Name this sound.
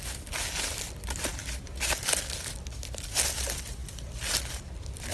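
footsteps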